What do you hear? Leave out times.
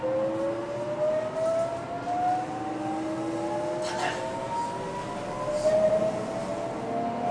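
JR Kyushu 813 series electric train's inverter-driven traction motors as it pulls away.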